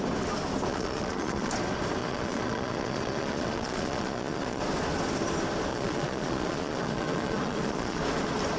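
Inside a moving Volvo B10BLE single-deck bus: steady diesel engine drone and road noise from the running bus. A few sharp knocks and rattles come through, clustered about a second in and again around seven and a half seconds in.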